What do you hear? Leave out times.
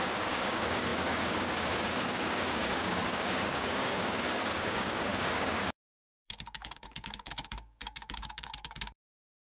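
A steady, even hiss that stops suddenly.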